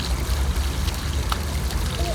Young children like this small fountain. You can hear one protesting (briefly) as he is carried away from it. Once there were more elaborate toys - waterwheels, scopes etc - for playing with the water but they are no longer here. So they just climb on the low concrete and get thoroughly wet. There is a gurgling drain on one side.